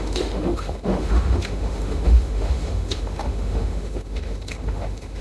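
Close-up eating sounds: people chewing rice and snakehead fish curry eaten by hand, with irregular soft clicks and mouth smacks.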